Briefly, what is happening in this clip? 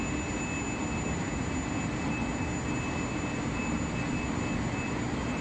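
Steady industrial drone of a running induction quenching-and-tempering line for threaded steel bar, with a thin, high-pitched whine held steadily over it.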